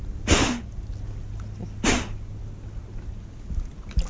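Two short, forceful puffs of breath about a second and a half apart, blown through a snorkel to clear the water left in its tube, over a steady low rumble.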